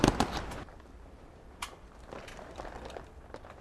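Plastic vapour-barrier membrane crinkling and rustling as it is handled, loudest in the first second and then fainter, with one sharp click about two seconds in.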